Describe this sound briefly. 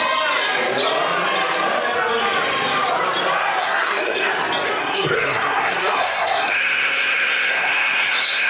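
Basketball dribbling and bouncing on a hardwood court in a large, echoing gym, with indistinct voices of players and spectators.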